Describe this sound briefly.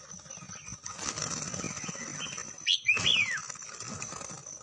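Water splashing as red-whiskered bulbuls bathe in a shallow rock pool, under a steady high-pitched whine.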